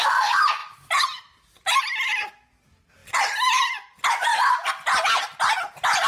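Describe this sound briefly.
A small flat-faced puppy howling in a run of about a dozen high-pitched calls, the first ones long and drawn out, the later ones shorter and coming faster.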